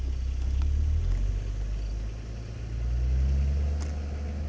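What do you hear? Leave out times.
Nissan Patrol GR Y60's diesel engine heard from inside the cab, running steadily at low revs.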